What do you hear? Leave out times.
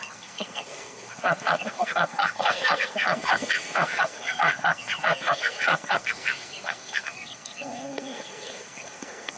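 Domestic poultry calling in quick runs of short, harsh notes.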